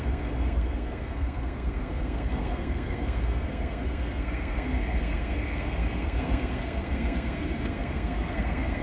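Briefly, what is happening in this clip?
Train crossing a steel truss railway bridge, close by.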